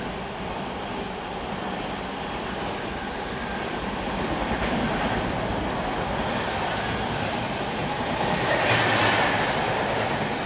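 Express train passing through the station at speed without stopping, its coaches rumbling and wheels clacking over the rails. The sound swells to its loudest near the end.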